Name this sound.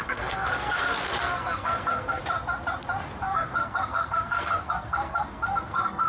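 chicken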